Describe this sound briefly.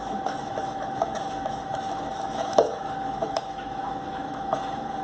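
Spoon stirring thick dosa batter in a steel bowl.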